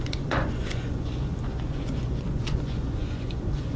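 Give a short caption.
Soft handling noises of a folded stack of paper banknotes being worked into a leather money clip wallet.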